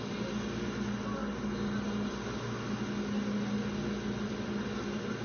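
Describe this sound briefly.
Steady mechanical hum with a constant low drone and fainter higher tones above it, unchanging throughout.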